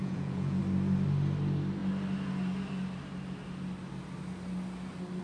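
A vehicle engine running with a low, steady hum that swells over the first two seconds and then slowly fades.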